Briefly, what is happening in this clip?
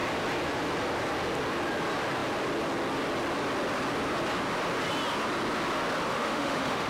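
Loud, steady rushing noise with faint voices mixed in.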